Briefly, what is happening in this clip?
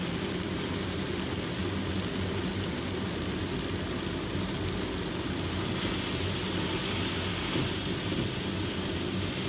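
Sweet potato leaves sizzling as they are stir-fried in a wok, with a wooden spatula tossing them, over a steady low hum.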